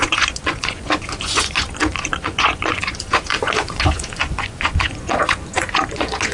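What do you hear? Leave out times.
Close-miked wet chewing and mouth smacking from mukbang eating.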